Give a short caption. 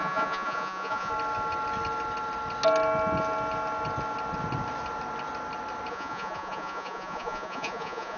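German HAS (Hamburg-Amerikanische Uhrenfabrik) mantel clock striking, each blow ringing with several tones and dying away slowly.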